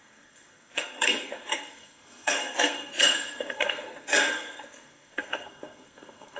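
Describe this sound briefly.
Metal clinks and clanks of a brush cutter's three-tooth steel blade and its hub fittings being worked loose and handled by hand.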